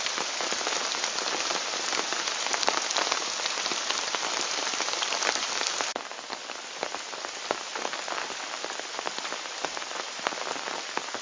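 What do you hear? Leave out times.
Steady rain falling on forest foliage, a dense patter of raindrops.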